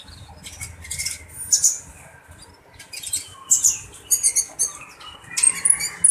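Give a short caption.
Green-plumaged kolibri ninja (a sunbird) giving many short, sharp, very high-pitched chirps, singly and in quick stuttering runs.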